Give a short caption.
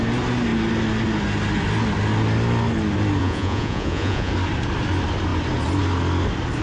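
Bajaj Pulsar 180's single-cylinder engine running as the motorcycle rides along a rough dirt trail, its note rising and falling with the throttle, under steady wind and tyre noise.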